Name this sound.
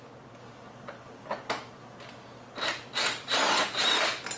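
cordless drill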